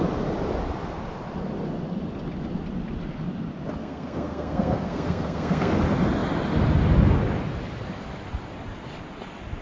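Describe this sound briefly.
Sea surf washing in and out in long surges that swell and fade, with wind buffeting the microphone.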